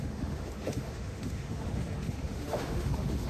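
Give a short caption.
Small lake waves lapping and splashing at a sandy shore, with many little splashes over a low steady rumble.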